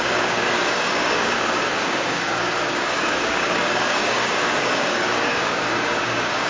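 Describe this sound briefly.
Dyson Ball Animal upright vacuum cleaner running steadily as it is pushed over carpet, a loud even motor whine and hum.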